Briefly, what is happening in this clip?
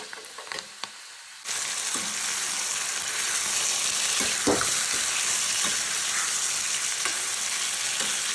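Sliced onions sizzling gently in oil in a metal kadai, with a metal ladle scraping and knocking against the pan.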